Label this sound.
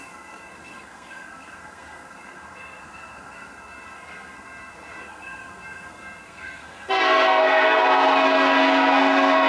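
train horn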